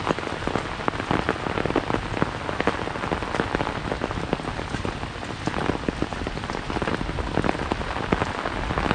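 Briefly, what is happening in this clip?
Steady rain falling on an umbrella held overhead: a dense, even patter of many small drop ticks that does not let up.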